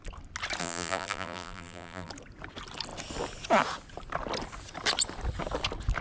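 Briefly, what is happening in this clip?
Water splashing and knocking around a small boat.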